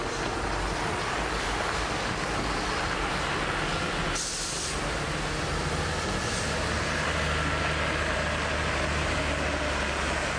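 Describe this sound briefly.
Cummins ISC diesel inline-six of a Freightliner M2 water truck running steadily, driving its PTO water pump, with the steady rush of water spraying from the truck.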